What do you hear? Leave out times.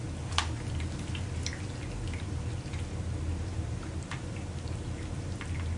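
Several cats eating wet food together from one shared plate: irregular wet smacking and chewing clicks.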